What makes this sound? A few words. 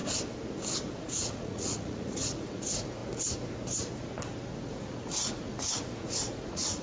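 hand filing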